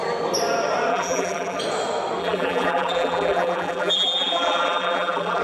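Echoing gym-hall ambience: indistinct voices and a basketball bouncing on the wooden court, with several short high squeaks, one a little louder about three and a half seconds in.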